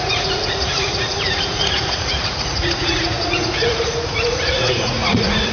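Outdoor ambience: a steady high-pitched buzz with scattered faint chirps, and two sharp clicks near the end.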